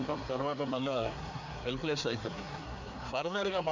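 A man speaking, with a short softer pause about three seconds in, over a steady low hum.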